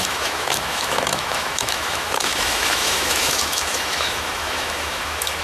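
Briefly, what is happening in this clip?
A green sapling being cut with a knife and handled in the woods: scattered sharp cracks and crackles over a steady outdoor hiss.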